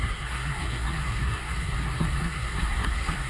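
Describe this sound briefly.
BMW K1300S inline-four motorcycle engine running under way, its low note mixed with steady wind noise on the camera microphone.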